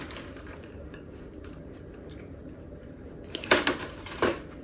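Cardboard Kisses holiday countdown box handled and turned over, with soft rustles and two brief knocks of the box about three and three-quarter and four and a half seconds in.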